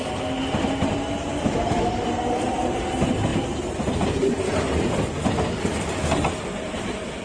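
A train running past close by, its wheels clacking over the rail joints in a dense, steady rumble with a faint tone riding over it, easing slightly near the end.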